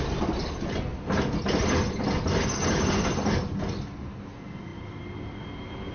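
Iyotetsu city tram's wheels clattering over a diamond crossing with a railway line: a quick rhythmic run of knocks, "tan-tatan, tatan-tatan". About four seconds in the knocks stop and the tram runs on more quietly over plain track.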